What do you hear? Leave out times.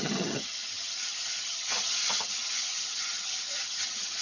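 Beef burger patties sizzling in a hot frying pan on a portable gas stove.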